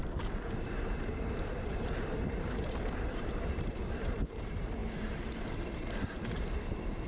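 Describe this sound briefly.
A mountain bike rolling fast along a dirt forest singletrack: steady wind noise on the microphone over the tyres on the trail, with frequent small knocks and rattles from the bike.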